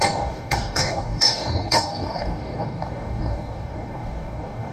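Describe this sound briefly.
Steel swords clashing in sparring, each hit ringing briefly.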